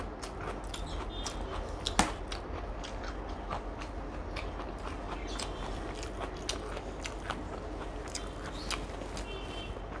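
Close-up chewing and mouth clicks of someone eating biryani, with fingers picking through the rice on a plate. Many small clicks and a few brief high clinks, with one sharper click about two seconds in.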